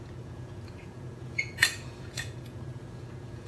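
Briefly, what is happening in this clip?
Metal spoon clinking and scraping against a glass dish as ice cream and apple pie are scooped up: a handful of sharp clinks.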